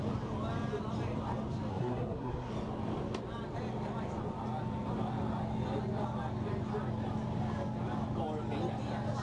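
MTR K-train running at speed, heard from inside the car: a steady rumble of wheels on track with a constant low hum from the traction equipment. Voices murmur faintly over it.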